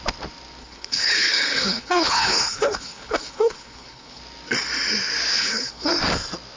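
A person laughing hard: wheezing, breathy fits of laughter broken by short squeaky gasps, with brief pauses between fits.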